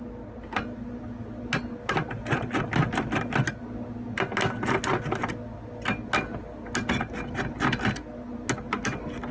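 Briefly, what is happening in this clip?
Scattered sharp clicks and taps in irregular clusters as the CPU heatsink on a Dell PowerEdge M610 blade's system board is worked loose and taken off.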